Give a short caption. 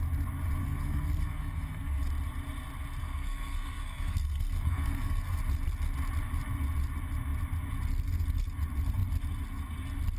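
A MINI driving on wet tarmac, heard from inside the cabin: a steady low engine-and-road rumble with tyre hiss over it.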